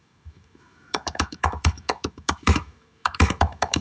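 Typing on a computer keyboard: a quick run of key clicks starting about a second in, a short pause, then a second run near the end.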